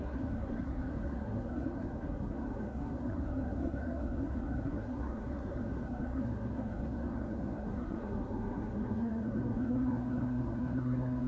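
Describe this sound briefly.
Car engine idling steadily, heard from inside the cabin.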